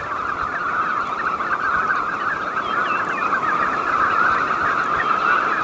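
A large flock of red knots calling together in flight: a continuous dense chatter of many short, overlapping calls.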